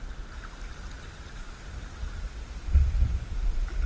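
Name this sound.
kayak paddle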